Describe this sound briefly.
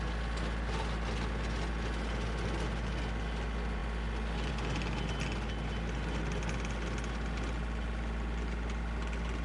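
Yanmar compact tractor's diesel engine running steadily.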